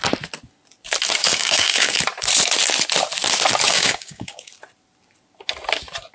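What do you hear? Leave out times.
Foam mesh packing sleeves being pulled off plastic toy appliances, crinkling and rustling.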